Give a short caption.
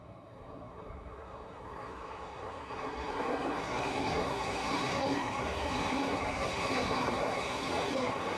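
Thameslink Class 700 electric multiple unit passing through the station at speed without stopping: the sound swells as it approaches.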